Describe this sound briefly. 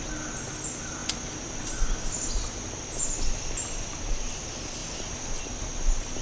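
Forest ambience: birds chirping and calling, some in short repeated notes, over a steady high-pitched hiss.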